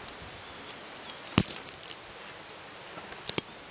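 Two sharp knocks about two seconds apart, the second a quick double, over a steady outdoor background hiss.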